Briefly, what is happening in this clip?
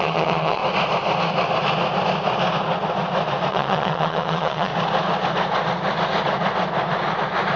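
Three-cylinder class 44 freight steam locomotive working hard under a heavy 2000-tonne freight train on its load test run, its exhaust chuffing in a rapid steady beat with the train rolling behind.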